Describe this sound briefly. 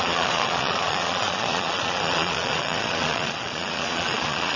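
Waterfall rushing.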